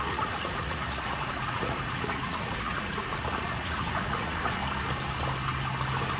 紙教堂體驗廚房, 桃米里Puli Township - Irrigation channels
Irrigation channels, Birds sound, Flow sound
Zoom H2n MS+XY
Nantou County, Puli Township, 水上巷, 7 June 2016, 15:41